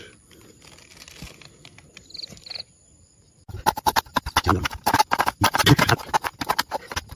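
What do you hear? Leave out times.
Rustling and crackling handling noise as raw fish slices are pressed and scooped across a large green leaf with fingers and a cleaver.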